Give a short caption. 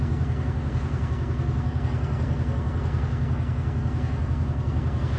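Electric refrigeration vacuum pump (DSZH) running steadily, a low hum with a fast, even chugging pulse, as it evacuates a split AC's refrigerant lines.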